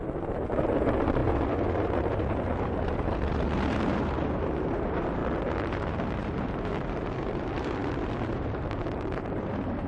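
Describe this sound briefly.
Delta II 7920 rocket's main engine and strap-on solid motors during liftoff and climb.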